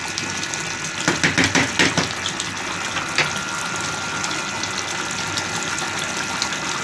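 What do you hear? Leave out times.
Chicken curry simmering in a wok, bubbling steadily.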